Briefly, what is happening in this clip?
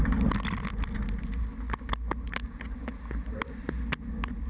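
Wind buffeting the microphone of a GoPro Hero2, a steady heavy rumble, over water rushing and splashing along a J80 sailboat's heeled hull at speed. Many sharp taps and knocks run through it, and the rush swells several times.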